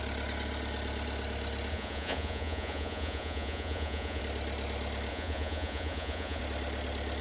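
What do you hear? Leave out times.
Tractor engine running steadily at idle, with a few faint clicks over it.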